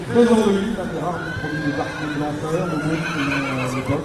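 Horse whinnying, with long, trembling high calls.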